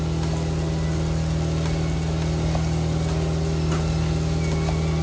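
Steady low mechanical hum of a running motor or fan, with a few faint light clicks about one and a half, three and a half and four and a half seconds in.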